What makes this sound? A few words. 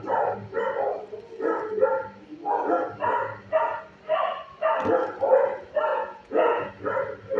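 dog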